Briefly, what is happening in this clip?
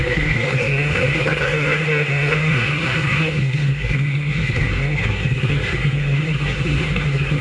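On-board sound of a BriscA F1 stock car's V8 engine racing on a shale oval.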